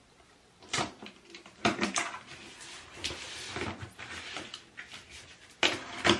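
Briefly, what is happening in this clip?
Bathroom toiletries and containers being handled and sorted in an under-sink cabinet: an irregular run of knocks, light clatter and rustling.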